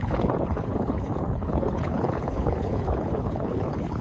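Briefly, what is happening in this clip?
Wind buffeting the microphone over choppy water.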